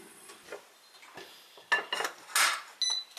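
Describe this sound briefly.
Plastic cling wrap crinkling as it is pulled over a glass bowl.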